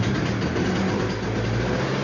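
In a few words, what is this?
snowblower engine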